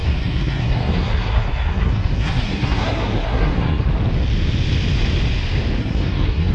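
Strong wind buffeting the microphone with a deep, steady rumble, over surf on the shore. The hiss swells and eases every couple of seconds.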